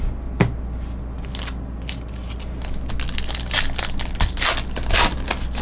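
A foil trading-card pack torn open by hand: the wrapper crinkles and tears, starting about halfway through, with a few sharper rips near the end.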